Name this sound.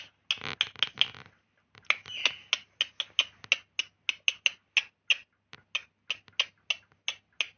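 lorikeet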